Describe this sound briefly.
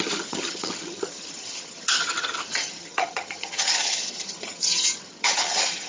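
Hands in thin plastic gloves crumbling and rubbing pieces of leftover flatbread over a steel bowl: a run of crinkling, rustling strokes, with crumbs falling into the bowl.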